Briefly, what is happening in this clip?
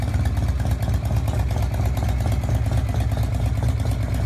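Newly built 103-cubic-inch Harley-Davidson Shovelhead V-twin running steadily on an engine stand, its exhaust pulses loud through short open pipes.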